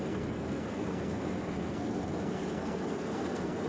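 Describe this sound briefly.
Combine harvester running steadily as it cuts wheat: a loud, continuous engine drone together with the noise of the header's reel and feed auger taking in the crop.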